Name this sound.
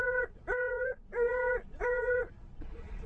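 seatbelt chime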